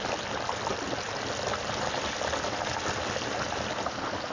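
Water running steadily.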